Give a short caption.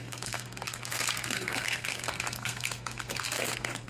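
Fingers picking at and crinkling a small wrapper.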